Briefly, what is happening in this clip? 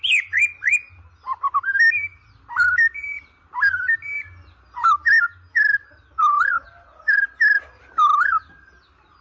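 White-rumped shama singing loudly.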